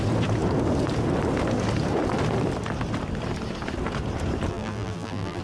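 People running through dense jungle undergrowth: hurried footsteps with leaves and branches rustling and snapping, busiest in the first half and easing off toward the end. A steady low hum runs underneath.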